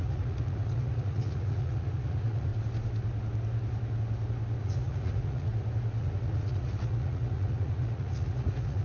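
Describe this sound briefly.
A steady low machine hum runs throughout.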